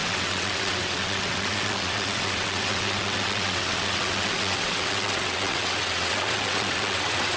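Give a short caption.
Railway track maintenance machine running steadily.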